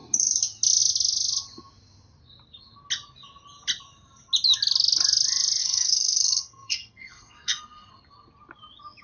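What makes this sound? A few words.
nuthatch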